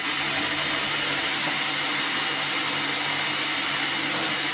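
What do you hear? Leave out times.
Band sawmill running and sawing through a black acacia log: a steady hiss of the blade in the wood over the mill's motor hum.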